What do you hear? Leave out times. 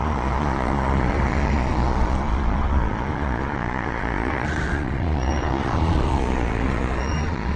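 Steady outdoor background of road traffic, an even rushing noise with gentle swells.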